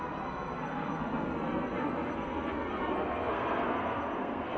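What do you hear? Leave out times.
Jet airliner passing on approach to land.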